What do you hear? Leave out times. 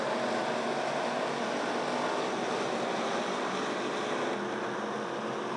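A pack of pure stock race cars running laps on a dirt oval. Several engines run at once, their pitch rising and falling as the cars lift off and accelerate through the turns.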